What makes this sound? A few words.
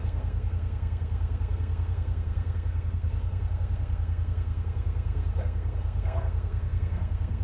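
side-by-side engine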